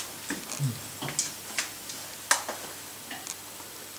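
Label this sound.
knocks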